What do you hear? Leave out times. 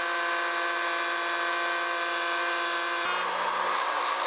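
Handheld electric router with a top-bearing pattern bit running at full speed, cutting along a plywood template edge to rout the router-plate recess in the table top; a steady high whine.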